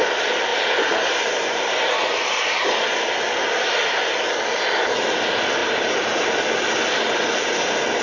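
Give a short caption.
Acetylene torch with a number 4 tip burning with a steady hiss, its flame held on a crucible to melt scrap sterling silver and casting grains.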